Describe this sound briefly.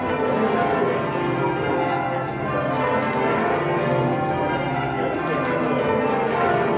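A ring of twelve church bells rung in changes, heard from the ringing chamber below: an unbroken stream of bell strokes in rows that fall in pitch from the highest bell to the lowest, over and over.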